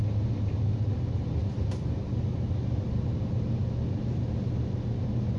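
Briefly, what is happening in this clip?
Steady low rumble of a regional passenger train running at speed, heard from inside the carriage.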